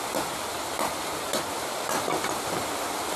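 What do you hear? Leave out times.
Curved sickle blade knocking into and splitting bamboo strips against a wooden block.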